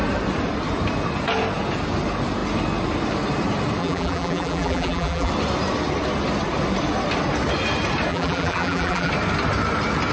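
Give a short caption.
Cube pressing and wrapping machine line running: a steady mechanical clatter.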